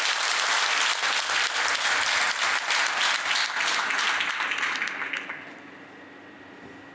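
Audience applauding, a dense clapping that dies away about five and a half seconds in.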